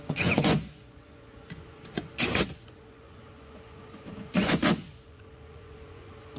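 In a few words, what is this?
power driver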